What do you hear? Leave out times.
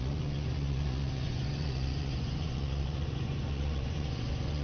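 Helicopter engine and rotor running steadily in flight, heard from inside the cabin: a loud, even drone over a low throb.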